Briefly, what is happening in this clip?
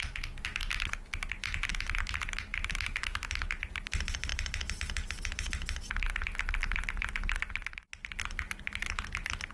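Fast continuous typing on a Monka 6067 aluminium gasket-mount keyboard with PBT Cherry-profile keycaps, a dense run of key clacks.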